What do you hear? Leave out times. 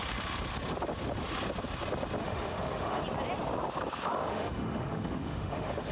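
Wind buffeting the microphone and a motorbike engine running while riding, a steady loud rush with a low rumble underneath.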